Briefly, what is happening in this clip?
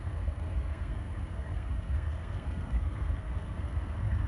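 Underground airport shuttle train running through a tunnel, heard from inside the car: a steady deep rumble with a hiss of rolling noise over it.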